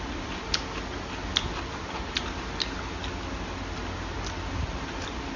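A person chewing soft steamed rice rolls (bánh ướt) with a closed mouth: quiet, with about six faint wet mouth clicks spread through it over a low steady hum.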